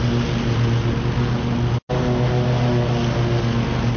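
Toro TimeCutter SS5000 zero-turn riding mower's engine running steadily as the mower drives across grass. The sound cuts out for an instant about two seconds in.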